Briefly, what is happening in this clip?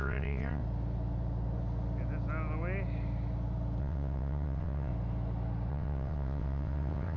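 Truck's diesel engine running steadily at raised RPM, with the PTO engaged to drive the crane's hydraulics.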